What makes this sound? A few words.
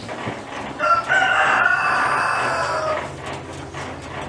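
chicken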